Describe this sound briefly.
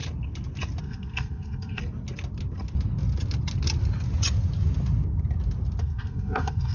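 Light metallic clinks and scrapes from a stainless steel bowl being handled as a chop is rubbed in dry seasoning, over a steady low rumble.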